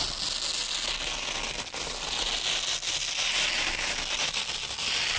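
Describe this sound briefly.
Velcro hook-and-loop strips being peeled apart with a crackling rip.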